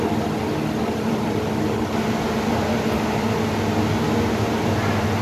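Panasonic Inverter microwave oven running a heating cycle, a steady hum with a deeper tone swelling near the end. The oven runs but does not heat: its inverter power board, with H98 error, is not driving the magnetron, which the technician takes for a failed inverter supply.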